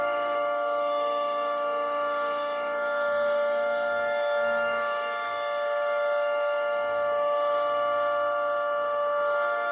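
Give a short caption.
Federal Signal 2T22 dual-tone (10/12-port) outdoor warning siren sounding a steady alert tone, a two-pitch chord held at full pitch, slowly swelling and fading in loudness as the head rotates.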